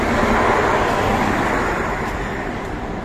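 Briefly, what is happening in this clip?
Road traffic: a vehicle passing close by.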